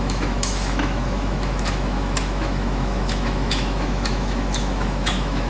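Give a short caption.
Close-miked eating: chewing and mouth smacks.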